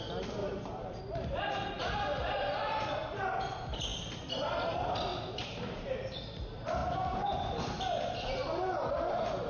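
Basketball dribbling on a hardwood gym floor during play, with short high squeaks from sneakers and indistinct shouting from players and spectators, all echoing in the gym.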